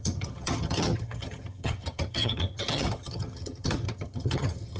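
Irregular plastic clicks and small knocks from the drain saddle clamp of a reverse osmosis wastewater line being handled and its screw and nut tightened by hand on a PVC sink drain pipe.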